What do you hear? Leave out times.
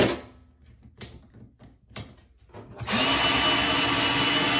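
Cordless drill/driver driving a lag bolt with a washer into a wooden backer board.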